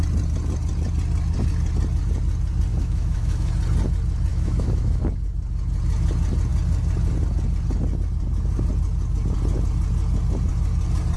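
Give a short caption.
1963 Chevrolet pickup's engine idling steadily.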